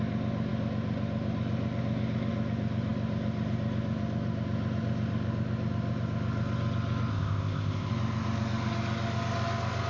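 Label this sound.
diesel locomotive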